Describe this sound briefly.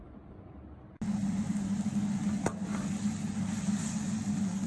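Stir-frying in a pan: greens, chilli and fish pieces sizzling loudly over a steady low hum, with a metal spatula stirring and clicking sharply against the pan a few times.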